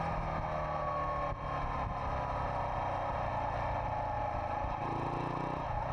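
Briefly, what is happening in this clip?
Air-cooled 400 cc parallel-twin engine of a 1991 Suzuki GS400E, fitted with a one-off silencer, running under way. The revs climb and drop again and again, with short breaks between the climbs.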